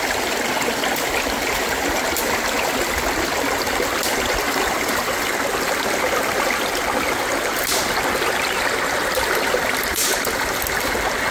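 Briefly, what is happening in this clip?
Shallow stream running over rocks, a steady trickling wash, with scattered small clicks and knocks.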